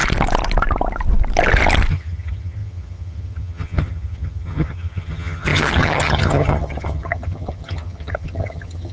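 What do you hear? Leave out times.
Seawater sloshing and splashing around a camera as it is dipped in and out of the water.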